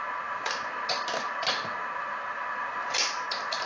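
A few short, irregular clicks in two small clusters from a hand socket driver tightening the wheel's clamping bolts.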